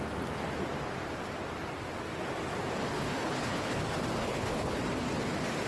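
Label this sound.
ocean surf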